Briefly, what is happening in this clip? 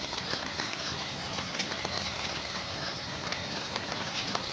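Steady rain falling: an even hiss dotted with many separate drop ticks.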